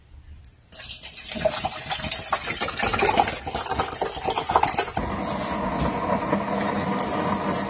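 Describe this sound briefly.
Scattered clicks and knocks as a single-serve pod coffee brewer is handled.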